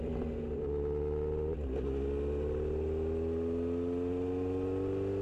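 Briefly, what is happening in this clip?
Kawasaki Z900RS inline-four running through a Misty Kintaro short aftermarket exhaust under way, its note rising and falling with the throttle.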